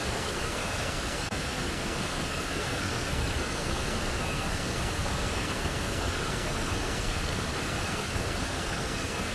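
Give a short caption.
Banyumala twin waterfall's falling water rushing steadily.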